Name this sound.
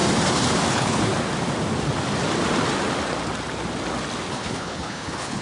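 ocean waves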